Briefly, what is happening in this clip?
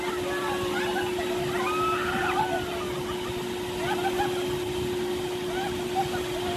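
Outdoor amusement-park thrill ride running, a steady machine hum over a low rumble.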